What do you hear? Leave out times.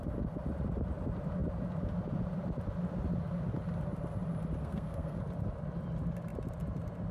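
Golf cart driving along a paved street: a steady low running hum, with irregular rattles and knocks from the cart.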